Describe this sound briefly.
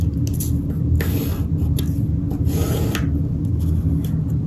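Pencil and steel ruler rubbing and scraping on drawing paper as straight lines are ruled and the ruler is shifted.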